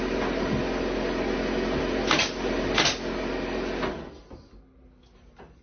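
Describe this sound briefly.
Pneumatic brad nailer firing nails into pine ceiling boards: sharp single shots at irregular intervals, a dozen or so in all.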